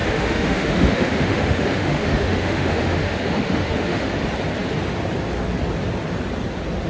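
A steady rushing noise, slowly getting fainter.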